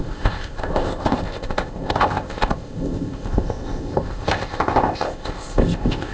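Irregular rustles and light taps of a large sheet of 140-lb cotton watercolor paper being lifted at one edge and laid back down on a glass tabletop.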